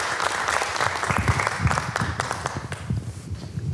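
Audience applauding, the clapping dying away about three seconds in, with a few soft low thumps underneath.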